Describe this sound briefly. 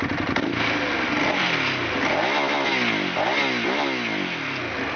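2016 Ducati Hypermotard 821's 821 cc L-twin engine idling steadily with a lumpy beat.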